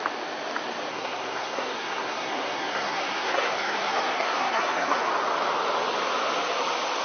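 Outdoor ambience: a steady rushing noise that grows louder through the middle and eases toward the end, with a couple of faint ticks in the first second.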